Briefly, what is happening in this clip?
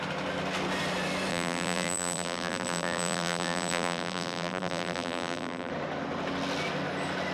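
Engine-driven water pump of a small gold-mining operation running steadily at constant speed.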